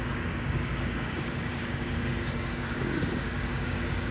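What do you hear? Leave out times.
Car engine running steadily, heard from inside a car: an even low hum with road and traffic noise.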